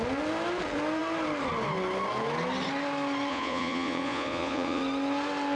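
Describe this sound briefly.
Drag-strip burnout.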